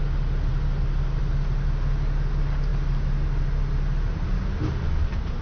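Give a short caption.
Double-decker bus running on the road, heard from inside the upper deck: a steady low engine drone with road noise.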